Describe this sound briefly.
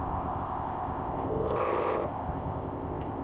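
Steady engine and wind rush of riding along on a motorcycle behind minibuses.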